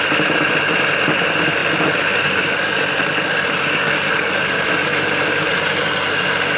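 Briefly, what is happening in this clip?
A homemade corn sheller, driven through a V-belt by a converted water-pump electric motor, runs steadily while ears of corn are fed in, with a dense rattle of kernels being stripped off the cobs.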